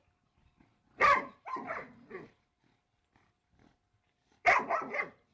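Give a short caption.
Sarplaninac and Shar-Pei dogs barking and growling as they wrestle in play.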